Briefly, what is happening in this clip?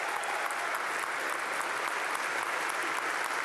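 Church congregation and wedding party applauding steadily for a newly married couple.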